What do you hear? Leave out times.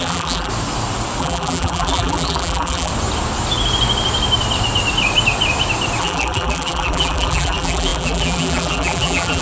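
Outdoor ambience with steady background noise and high chirping calls.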